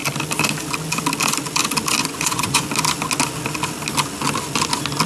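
Small screwdriver turning a keyboard retaining screw into a Dell Latitude D620 laptop: a run of quick, irregular light clicks and ticks, several a second.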